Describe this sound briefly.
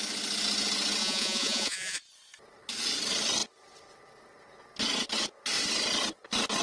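Bowl gouge cutting a spinning green fruitwood bowl on a lathe, peeling off long ribbons of shavings.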